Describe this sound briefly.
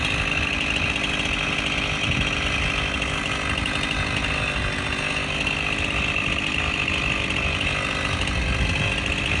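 Stihl chainsaw idling steadily while held ready, not cutting.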